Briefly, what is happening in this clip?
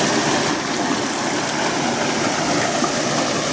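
Steady rush of flowing water.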